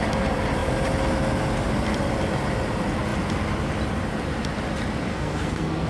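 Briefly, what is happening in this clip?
MaK 6400 diesel-electric locomotive running at a distance.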